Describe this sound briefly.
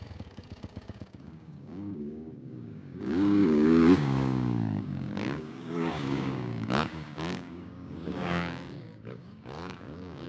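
Motocross dirt bikes running laps on a track, their engines revving up and down through the gears as they pass one after another.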